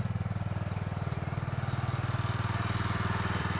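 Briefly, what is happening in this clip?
1968 Gravely Commercial 12 walk-behind tractor's Kohler engine running steadily while pushing snow with a front plow blade, its pitch shifting slightly a few times as the load changes.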